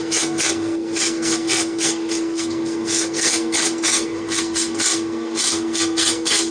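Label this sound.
hand tools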